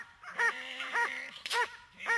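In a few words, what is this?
dog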